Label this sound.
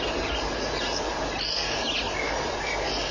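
animal calls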